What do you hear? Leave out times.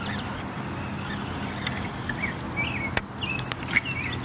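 Small birds chirping and trilling on and off, over a steady low hum.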